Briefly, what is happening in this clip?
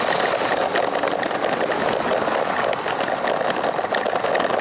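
Steady rushing noise of wind on the microphone and road-bike tyres rolling on asphalt, heard from a camera mounted on a bicycle moving at about 20 km/h.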